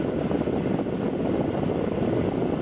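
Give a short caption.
BMW 2002's four-cylinder engine at fast idle while warming up after a cold start, heard from inside the cabin, with the air-conditioner blower fan running.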